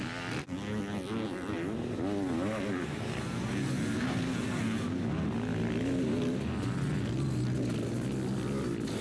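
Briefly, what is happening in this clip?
Sidecarcross outfits racing on a dirt track: motorcycle engines revving hard, the pitch climbing and dropping again and again as the throttles open and close through the corners, with several engines overlapping as the outfits pass.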